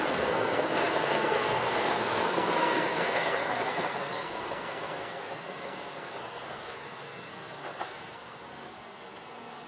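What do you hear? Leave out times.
Metro-North electric multiple-unit commuter train pulling out of the station.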